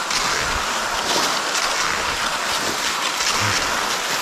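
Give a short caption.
Cross-country skis swishing along groomed classic tracks in a steady striding rhythm, with repeated short crunches of poles and skis on the snow.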